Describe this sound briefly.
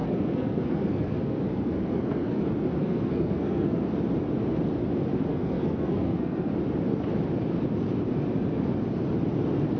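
Steady low rumble of a long metro escalator running, heard from on the moving escalator.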